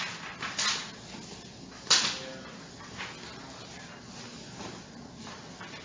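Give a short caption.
Paper being handled.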